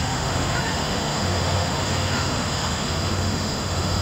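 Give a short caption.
Steady drone of crickets or other insects, with a few short bird chirps, over a faint low steady hum.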